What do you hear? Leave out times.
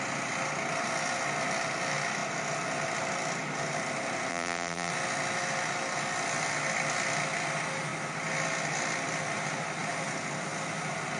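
Commercial power washer running continuously, a steady engine-like drone with a constant hiss over it and no breaks.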